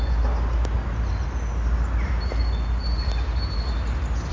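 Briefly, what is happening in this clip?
Footsteps along a park path over a steady low rumble, with small birds calling.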